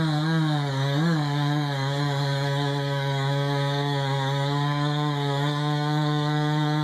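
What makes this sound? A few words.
chainsaw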